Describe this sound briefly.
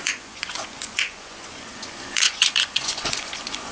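Handling noise: an irregular run of sharp clicks and light metallic clinks, some in quick clusters, from small metal pipe fittings and the camera being handled, with rustling in between.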